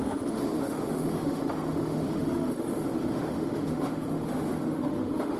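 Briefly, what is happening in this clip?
Passenger train hauled by a ChS8 electric locomotive passing close by: a steady, loud rumble of wheels on rails with a low hum running under it and frequent short clicks from the wheels and rail joints.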